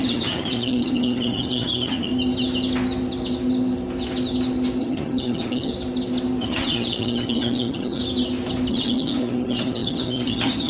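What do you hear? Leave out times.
Chicks peeping continuously inside a brooder, many short high chirps overlapping, over a steady low hum. A few light taps sound now and then.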